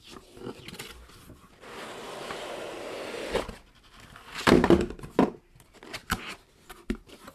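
Cardboard box being opened and its packaging handled: a long sliding scrape of cardboard about one and a half seconds in, then a cluster of loud knocks about four and a half seconds in, with smaller taps and rustles around them.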